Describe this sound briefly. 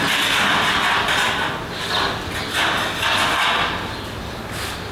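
Metal rods scraping and knocking against the inside of a gas-fired iron tandoor as baked naan is pried off its wall: several irregular scraping strokes.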